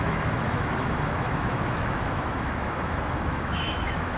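Steady outdoor city ambience: a low, even rumble of distant traffic, with a few faint bird chirps, one of them about four seconds in.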